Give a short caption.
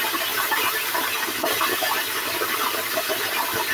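Hot oil sizzling steadily around a whole fish frying in a skillet, with many small crackles and pops.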